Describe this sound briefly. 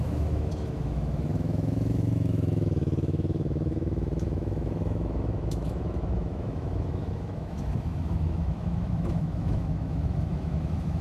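Street traffic with motor vehicle engines running as a steady low rumble.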